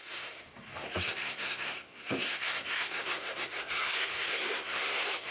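Damp sponge scrubbing a painted ceiling in quick repeated back-and-forth strokes, rubbing off black mould after a mould-remover treatment; the rubbing grows louder about halfway through.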